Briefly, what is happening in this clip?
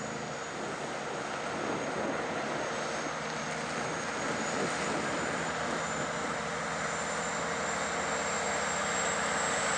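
Diesel engines of a heavy-haulage pair approaching under load: a Kenworth K104 helper truck and a Western Star prime mover pulling an oversize load.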